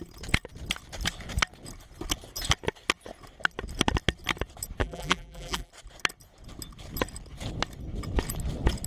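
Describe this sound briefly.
A dog moving quickly over grass and snow, heard from the camera strapped to it: a rapid, irregular run of clicks and knocks from its footsteps and the jostling camera mount.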